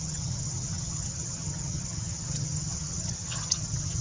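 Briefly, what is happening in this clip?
Steady high-pitched drone of insects over a low rumble.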